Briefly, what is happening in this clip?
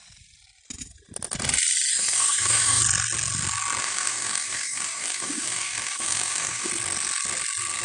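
Electric demolition hammer with a chisel bit breaking up a concrete slab: a rapid, continuous hammering rattle with a steady whine.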